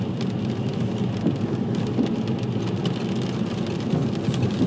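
Rain falling on a car's roof and windscreen, heard from inside the moving car over steady low road and engine noise, with a few sharp taps of single drops.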